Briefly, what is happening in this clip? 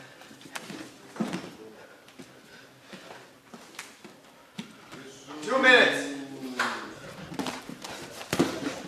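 Grapplers scuffling on a foam mat: scattered slaps and thuds of hands, feet and bodies on the mat, with unclear shouts from the onlookers.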